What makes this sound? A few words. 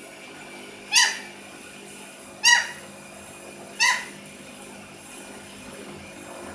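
parrot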